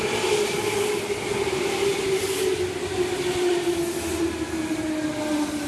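Tobu 20000 series electric train pulling into the station, its motor whine falling steadily in pitch as it slows, over the rumble of the wheels on the rails.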